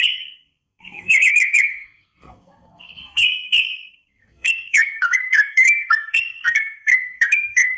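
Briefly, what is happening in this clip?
Caged yellow-vented bulbul singing loudly.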